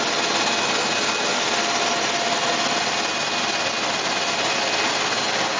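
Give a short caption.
Sikorsky S-61N helicopter heard from inside the cockpit: steady turbine whine over rotor and engine noise while it comes in to land on a helideck.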